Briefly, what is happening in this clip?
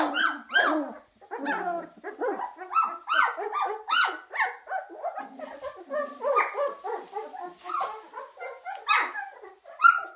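A litter of young golden retriever puppies crying, many short high-pitched cries overlapping one another with hardly a pause.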